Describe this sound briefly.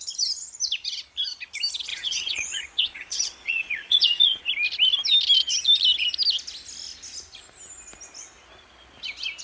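Many small birds chirping and twittering: rapid, overlapping high calls.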